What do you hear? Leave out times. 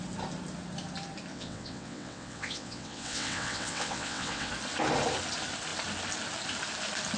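Batter-coated pumpkin flowers deep-frying in hot oil in an iron kadai.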